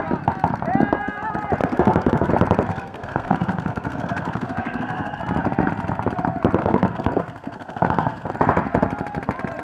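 Paintball markers firing rapid strings of shots, with shouting voices over them. The firing comes in denser bursts about one and a half seconds in, about six and a half seconds in, and again near the end.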